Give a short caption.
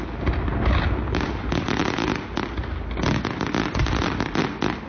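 Fireworks display shells bursting in rapid succession: a dense, continuous barrage of sharp bangs and crackling.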